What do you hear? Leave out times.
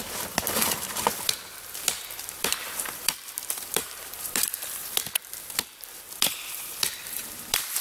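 Chopping into a small standing sapling with a GRIP 1.25 lb fiberglass-handled camping hatchet.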